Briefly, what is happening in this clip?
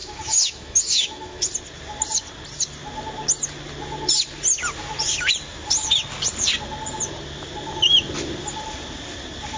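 Forest ambience.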